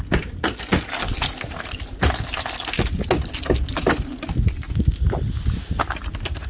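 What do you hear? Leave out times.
Ice glaze being smashed and broken off a frozen car: many sharp, irregular cracks and crunches of breaking ice.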